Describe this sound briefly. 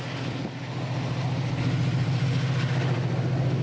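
Diesel locomotive hauling a passenger train, heard from an open coach window.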